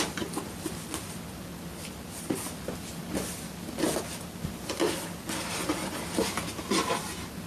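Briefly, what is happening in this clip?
A cardboard subscription box being opened and handled by hand: irregular knocks, clicks and rustles of the box and its packed contents.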